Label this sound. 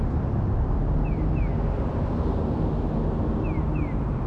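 traffic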